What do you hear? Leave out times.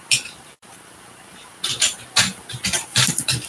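Computer keyboard typing: a couple of isolated keystrokes.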